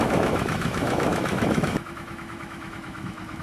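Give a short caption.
Running engines and ground equipment on an airfield flight line.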